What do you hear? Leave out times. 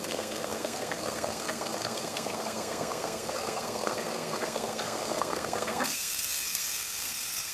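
Pot of rice and green peas boiling in water, a steady bubbling of the nearly cooked pulao.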